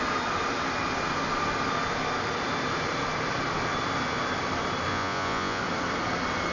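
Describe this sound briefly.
A car coasting down on a chassis dynamometer right after a full-throttle sweep, clutch still engaged so the drivetrain losses can be measured.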